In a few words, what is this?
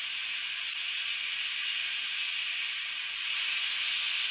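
steam locomotive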